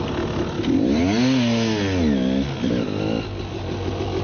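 Two-stroke enduro motorcycle engine pulling away: revved up and back down about a second in, blipped again near three seconds, then running steadily at lower revs.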